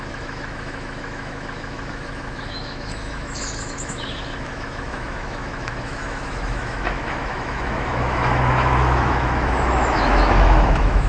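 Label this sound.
road traffic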